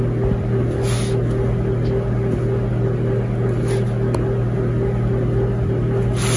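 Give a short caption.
A steady low hum, with four brief scratches of a pen sketching on paper.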